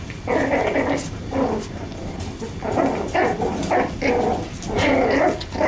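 Puppies growling and yipping in a string of short bursts as they play tug-of-war over a toy: play growls, not a real fight.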